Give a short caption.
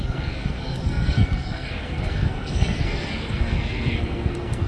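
Wind buffeting the microphone as an uneven low rumble, with a few faint bird calls above it.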